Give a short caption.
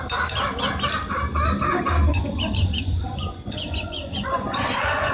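Chickens clucking, with a rooster crowing several times, over small sharp clicks of a utensil on a china plate.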